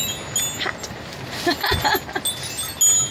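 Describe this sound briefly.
Small metal chimes tinkling on and off.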